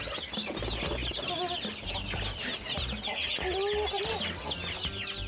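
A brood of day-old Dominant CZ pullet chicks peeping continuously, a dense stream of quick high chirps. A few lower, longer calls break in near the start, about one and a half seconds in, and around three and a half seconds in.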